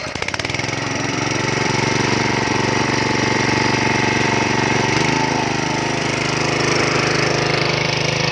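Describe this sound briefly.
The small petrol engine of a 7 hp Ogawa water pump, not run for a long time, is given a string of short starting attempts.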